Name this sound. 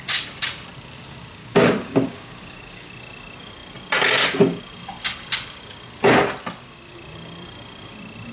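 hair spray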